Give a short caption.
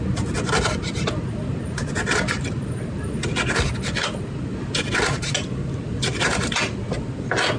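Kitchen knife slicing vegetables on a plastic cutting board: irregular sharp taps and knocks of the blade reaching the board, some in quick runs, with faint scraping between them.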